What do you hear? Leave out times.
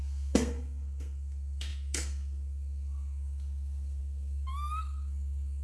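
Water splashing and pouring in a metal basin as a baby monkey is bathed.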